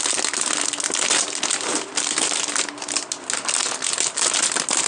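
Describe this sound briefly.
Clear plastic candy packaging crinkling and crackling as it is handled and unwrapped, in an irregular run of crackles with short pauses.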